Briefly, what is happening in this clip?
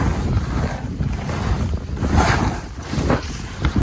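Wind rumbling on the microphone of a moving skier, with skis hissing and scraping over packed snow in repeated surges as the turns come and go.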